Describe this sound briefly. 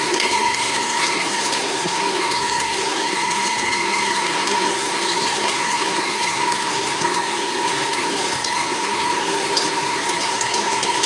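Electric food strainer running steadily as it pushes cooked vegetable pulp out of its spout: a constant hum with a steady whine and a few faint clicks.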